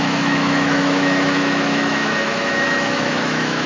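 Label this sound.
engine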